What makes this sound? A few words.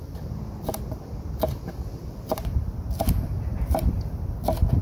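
knife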